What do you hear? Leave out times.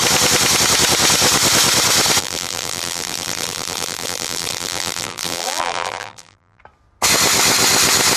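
Pneumatic impact wrench hammering rapidly, loosening the bolts of a driveshaft flex disc.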